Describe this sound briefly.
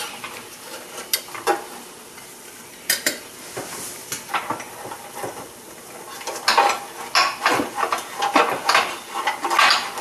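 Pressed-steel Tonka Mobile Clam toy crane worked by hand: irregular metallic clicks, clinks and rattles from its winch, cables and steel clamshell bucket.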